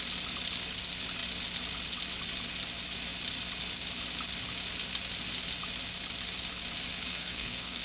Sound effects > Other
Kitchen Sink 01
A Rode M5 microphone was placed 18 inches away from a kitchen sink faucet while running water. Those sounds were captured by a Zoom H4N multitrack recorder. I then normalized the audio using Audacity. And finally uploaded the output file for others to use as they see fit.
drain, faucet, kitchen, low-pressure, rode-m5, running, sink, water, zoom-h4n